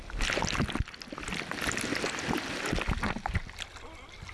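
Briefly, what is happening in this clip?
Rushing water and wind from a surfboard riding a wave, picked up by a camera held in the surfer's mouth.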